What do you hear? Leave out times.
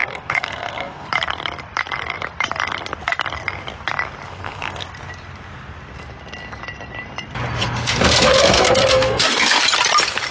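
Glass bottles clinking, cracking and breaking: a long run of sharp clinks and cracks.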